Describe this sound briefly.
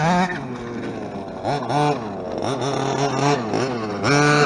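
Ported 32cc Zenoah G320 two-stroke engine of a fifth-scale RC monster truck being worked hard in repeated throttle bursts. Its pitch rises and falls with each burst and drops back in short lulls between them.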